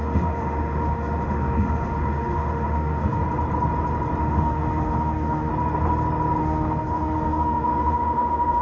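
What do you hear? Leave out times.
A diesel railcar running at speed on the Ōminato Line, heard from inside the carriage: a steady low rumble of wheels on rail, an even high whine held throughout, and a click now and then.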